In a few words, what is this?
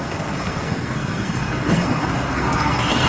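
traffic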